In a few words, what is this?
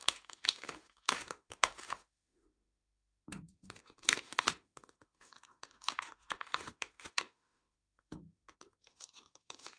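plastic tray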